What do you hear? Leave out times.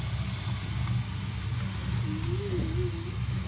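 A steady low rumble.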